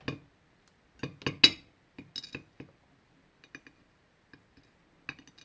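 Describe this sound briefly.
Tweezers setting small lock pins and springs down in a metal pinning tray.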